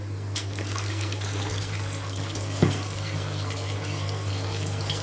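Battery-powered toy sink's pump tap trickling a thin stream of water into a filled plastic basin, over a steady low hum. The flow is weak, the battery apparently running low. A brief knock about two and a half seconds in.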